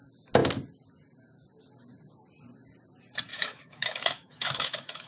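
A single sharp knock on the tabletop about half a second in, then four short scrapes of a paintbrush working paint on a paper-plate palette near the end.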